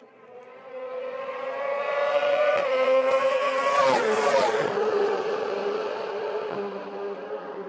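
Racing sidecar outfits passing at full throttle. The engine note rises as one approaches, drops sharply in pitch as it passes close by about three and a half seconds in, then fades.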